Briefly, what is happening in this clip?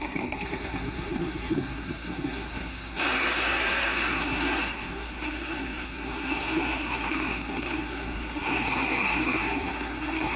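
Cuisinart SS-15 single-serve brewer brewing into a mug: its pump runs steadily as hot coffee pours into the cup.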